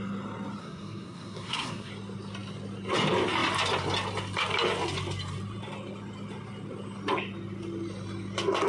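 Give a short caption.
Backhoe loader's diesel engine running steadily, with repeated clunks and scraping as its bucket shoves a large rock against loose stone and the steel trolley body.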